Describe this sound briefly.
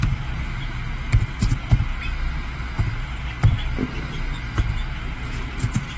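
Light, irregular key taps on an Acer laptop's keyboard during typing.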